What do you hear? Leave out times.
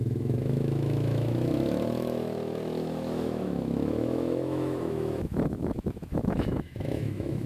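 Suzuki LT-Z250 quad's four-stroke single-cylinder engine revving up and down over and over as it is ridden and drifted on snow, its pitch rising and falling.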